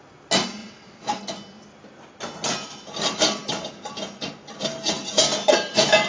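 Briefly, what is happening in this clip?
Stainless steel pots, lids and utensils clanking and clinking against one another and the wire racks as they are loaded into an IFB Neptune VX dishwasher.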